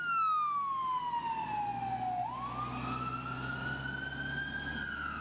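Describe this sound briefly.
Fire engine siren sounding a wail: a quick rise in pitch.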